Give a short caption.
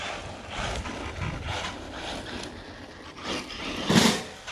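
Electric RC buggy being driven over dirt and grass.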